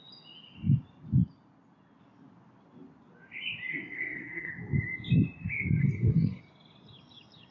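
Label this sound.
bird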